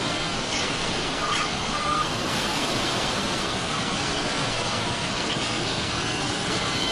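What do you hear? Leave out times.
Ocean waves breaking and washing on the shore in a steady rush.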